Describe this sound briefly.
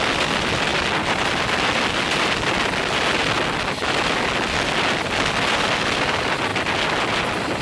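Loud, steady rush of wind on the microphone mixed with the running noise of a moving passenger train's coach wheels on the track.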